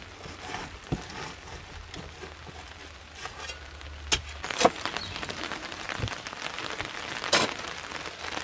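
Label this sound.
tool blows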